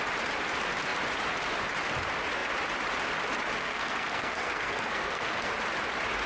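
Audience applauding steadily in a large concert hall.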